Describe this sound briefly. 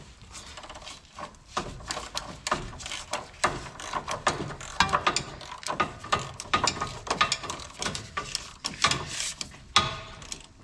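Socket ratchet clicking in quick repeated strokes on a rusted rear subframe bolt of a 1984 Pontiac Fiero. The bolt only spins instead of coming loose, the sign that its nut has broken loose inside the frame.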